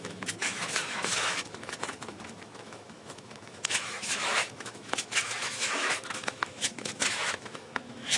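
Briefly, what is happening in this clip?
Plastic body-filler spreader scraping and folding Rage Ultra body filler against a paper mixing board, in a run of irregular scraping strokes, as the filler is worked to an even colour.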